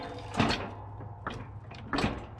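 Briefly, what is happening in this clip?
Metal snow plow push frame being shifted on a wooden skid against the plow blade: a string of irregular knocks and clanks.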